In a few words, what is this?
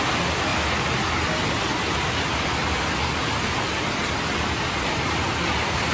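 rain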